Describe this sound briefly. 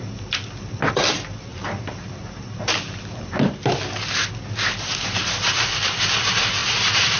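Old sand being sieved through a round mesh sieve into a wheelbarrow.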